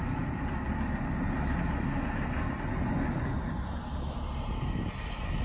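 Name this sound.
boat engine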